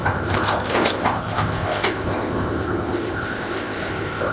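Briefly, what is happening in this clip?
Paper plate making machine running.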